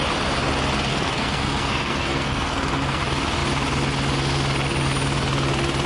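Helicopter engine and rotors running: a steady, loud drone with a faint high whine over it.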